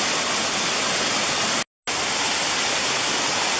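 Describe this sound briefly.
Waterfall cascading down rock ledges: a loud, steady rush of falling water.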